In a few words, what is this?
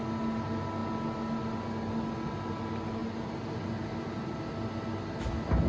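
CNC lathe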